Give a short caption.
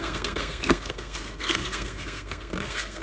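Scrapbooking paper strips and card rustling and sliding against each other as they are handled, separated and fanned out by hand.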